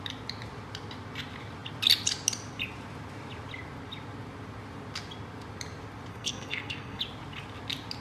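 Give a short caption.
White budgie cracking and husking millet seeds from a millet spray: scattered short, sharp clicks in irregular clusters, with soft chirps at times. A steady low hum lies underneath.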